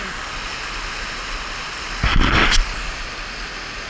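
Steady rush of a hill burn running over stones, with a sudden loud thump and short clatter a little over two seconds in.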